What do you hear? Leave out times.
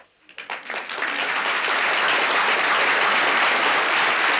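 Audience applause.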